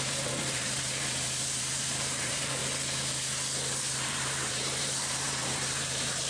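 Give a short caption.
A dredge water-pump engine running steadily, with water hissing from a pressure nozzle and pouring from a pipe outlet into a gravel hole.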